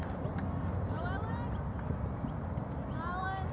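Distant shouts of girls calling on a soccer pitch, twice, over steady outdoor background noise, with a single soft knock about one and a half seconds in.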